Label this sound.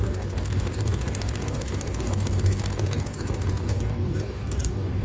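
sewing machine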